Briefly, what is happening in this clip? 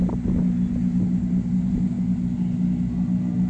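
Steady loud engine hum, unbroken and even in pitch.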